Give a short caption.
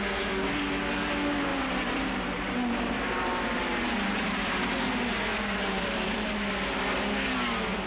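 Several racing car engines running together, their overlapping notes rising and falling as they rev and change gear, over a steady low hum.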